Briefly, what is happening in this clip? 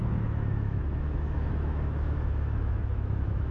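Motorbike engine running steadily while riding along a street, with road and wind noise.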